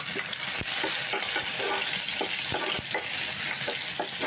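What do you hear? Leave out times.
Chopped garlic, sliced onion and green chillies sizzling steadily in hot oil in a frying pan. A metal spoon clicks and scrapes against the pan as the mixture is stirred.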